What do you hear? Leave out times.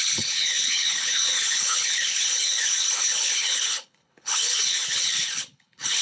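Handheld power tool working into a 6x6 timber post.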